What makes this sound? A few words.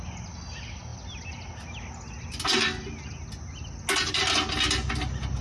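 birds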